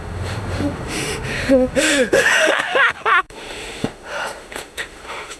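A person's wordless vocal sounds: gasps and short exclamations that rise and fall in pitch, about one and a half to three seconds in, then a quieter stretch with a few soft clicks.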